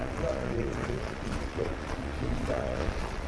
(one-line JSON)
{"title": "Ascolto il tuo cuore, città. I listen to your heart, city. Several chapters **SCROLL DOWN FOR ALL RECORDINGS** - It’s seven o’clock with bells on Wednesday in the time of COVID19 Soundwalk", "date": "2020-04-15 18:53:00", "description": "\"It’s seven o’clock with bells on Wednesday in the time of COVID19\" Soundwalk\nChapter XLVI of Ascolto il tuo cuore, città. I listen to your heart, city\nWednesday April 15th 2020. San Salvario district Turin, walking to Corso Vittorio Emanuele II and back, thirty six days after emergency disposition due to the epidemic of COVID19.\nStart at 6:53 p.m. end at 7:21 p.m. duration of recording 28’09”\nThe entire path is associated with a synchronized GPS track recorded in the (kmz, kml, gpx) files downloadable here:", "latitude": "45.06", "longitude": "7.69", "altitude": "239", "timezone": "Europe/Rome"}